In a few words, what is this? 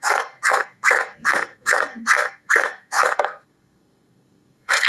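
taps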